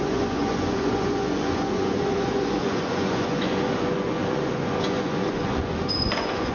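Steady drone of factory machinery with a constant hum. A few light metallic clinks come in the second half as the wire basket of forged brass valve parts is handled.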